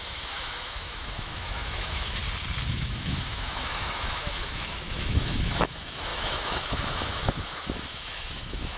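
Wind rushing over the microphone and skis scraping over snow while skiing downhill, a steady rushing noise. A sharp click about five and a half seconds in, after which it gets a little quieter.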